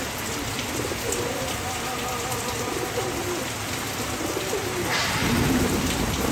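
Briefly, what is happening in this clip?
Steady rain pattering on wet concrete and puddles, with pigeons cooing softly now and then.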